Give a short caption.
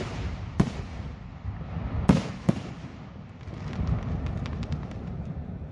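Aerial fireworks shells launching and bursting in quick succession.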